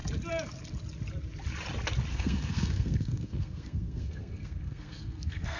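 Water splashing and dripping off a man as he climbs out of an ice-water stock tank, with wind rumbling on the microphone. A brief voice is heard near the start and again at the end.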